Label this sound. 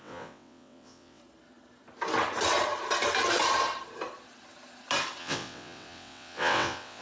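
frying pan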